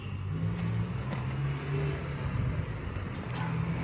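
A car engine running at low speed, a steady low hum that rises and falls slightly in pitch.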